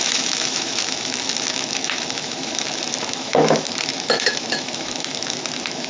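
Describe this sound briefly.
Tomato-sauce fried rice with carrots and egg sizzling steadily in a frying pan on a portable gas burner, with scattered light clicks of chopsticks.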